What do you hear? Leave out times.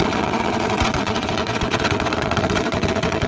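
Drag-racing motorcycle engine held at steady high revs on the starting line.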